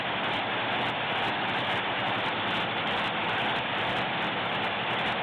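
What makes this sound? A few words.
dragster engine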